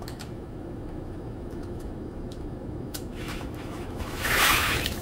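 A large diamond painting canvas, covered in plastic film, rustling as it is lifted and turned over, a brief swell about four and a half seconds in, after a few faint taps.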